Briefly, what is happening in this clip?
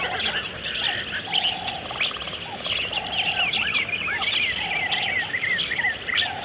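Birds chirping and calling in a busy chorus of short high notes.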